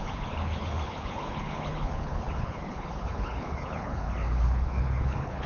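Outdoor ambience of birds chirping and trilling in short calls, faint, over an uneven low rumble.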